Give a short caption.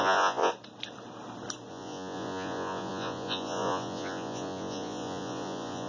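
King crab leg shells cracking and crackling as they are broken apart and picked by hand, in several short clusters of sharp snaps.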